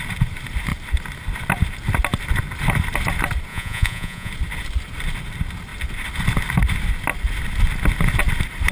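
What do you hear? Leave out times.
Cube LTD Pro hardtail mountain bike descending a dirt singletrack: tyres rumbling over the trail with constant rattles and knocks from the bike, and two harder knocks late on.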